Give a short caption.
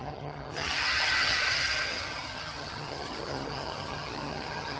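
Steady low machinery hum in a workshop.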